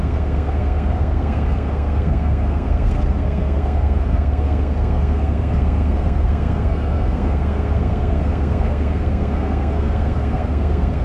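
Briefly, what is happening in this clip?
Car cabin noise at steady highway speed: a constant low rumble of engine and tyres on the road, with no changes in pitch or level.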